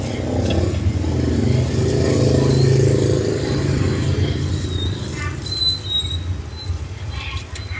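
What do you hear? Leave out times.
Road traffic passing the roadside cart.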